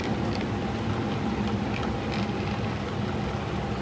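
Model railroad freight cars rolling along the track and across a truss bridge: a steady rumble and hum, with a few faint clicks from the wheels.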